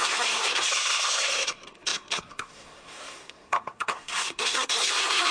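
Cordless DeWalt drill driver driving two screws through a steel back box into wall plugs, in two runs of a second or two each. The motor's whine drops in pitch as each screw pulls tight, with small clicks between the runs.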